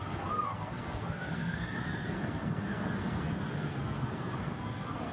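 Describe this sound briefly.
Riders on a spinning Troika ride whooping and shrieking now and then, over a steady rush of ride noise and wind on the microphone.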